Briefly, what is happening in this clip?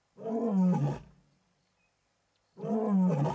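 Lioness roaring a full bout.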